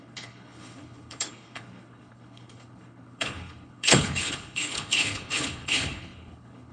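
Cordless impact wrench hammering on the threaded rod of a coil spring compressor, in a run of short loud bursts starting about halfway through and pausing briefly near the end, after a few faint clicks.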